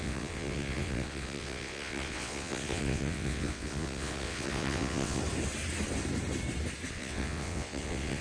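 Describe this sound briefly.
Freight cars of a CSX train (covered hoppers, boxcars and tank cars) rolling past close by.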